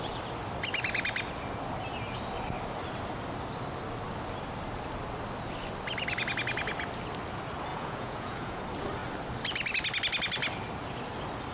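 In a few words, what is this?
songbird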